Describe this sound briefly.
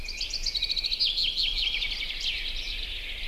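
Several songbirds singing at once, their chirps and rapid trills overlapping continuously, with bursts of quick repeated notes. A steady low rumble runs underneath.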